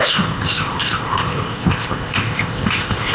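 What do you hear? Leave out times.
Steel spoon scraping thick homemade condensed milk out of a plastic bowl, a run of short, uneven scrapes.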